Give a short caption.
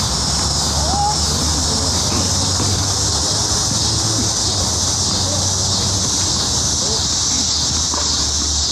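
Steady, high-pitched chorus of crickets and other night insects.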